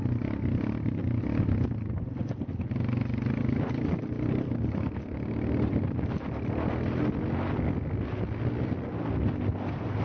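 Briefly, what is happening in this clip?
Motorcycle riding at speed, with wind buffeting the microphone over the steady sound of the engine.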